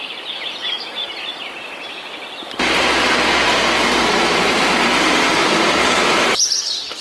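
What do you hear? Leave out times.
Songbirds chirping and singing over a faint background hiss.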